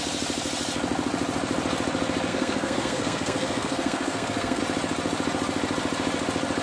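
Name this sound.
sawmill engine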